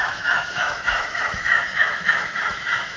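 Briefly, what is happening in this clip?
Model steam locomotive's DCC sound decoder chuffing in an even beat, with the small wheels of a goods train rattling along the track.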